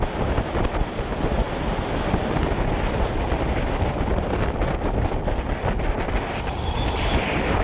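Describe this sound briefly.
Steady, loud wind noise rushing over the microphone.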